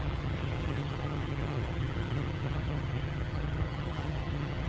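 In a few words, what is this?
truck engines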